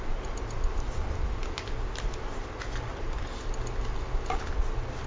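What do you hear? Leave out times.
A plastic case being fitted onto a smartphone by hand: light handling clicks and taps.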